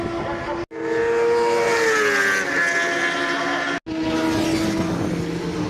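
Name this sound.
motorcycle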